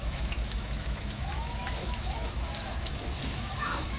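Chopped onions frying in hot oil in a kadhai: a steady sizzle dotted with fine crackles.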